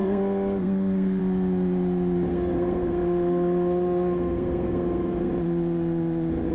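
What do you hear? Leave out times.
Yamaha YZF-R6's inline-four engine through an SC-Project exhaust, heard from on the bike: the note falls off as the throttle closes, holds at a steady cruise with a couple of brief dips.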